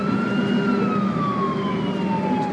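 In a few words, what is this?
siren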